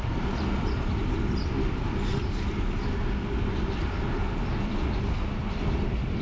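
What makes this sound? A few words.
wind noise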